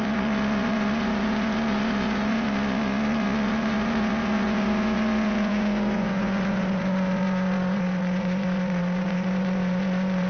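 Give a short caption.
Motorcycle engine running at a steady cruise, heard from a camera mounted on the bike.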